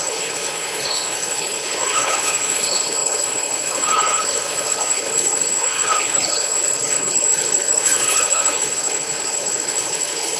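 Outdoor ambience: a steady high insect drone with short chirps repeating every second or so and a few faint clicks, dropping out briefly near the end.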